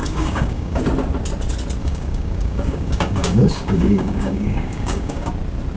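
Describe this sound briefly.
Pencil scratching and small taps and knocks as a white box is marked and handled on a workbench, over a steady low hum.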